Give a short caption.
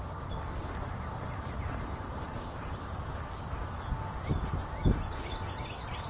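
Footsteps of sneakers walking on an asphalt path.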